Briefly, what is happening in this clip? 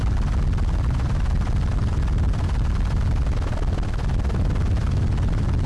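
Steady, dense, rattling noise of an aircraft's engine and rushing air, heard from on board during a low filming flight.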